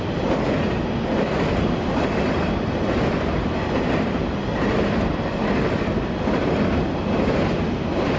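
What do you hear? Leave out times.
Freight train of container flatcars rolling past at speed, its wheels clattering in a steady repeating rhythm over the rail joints. The sound is loud and continuous, with no pause.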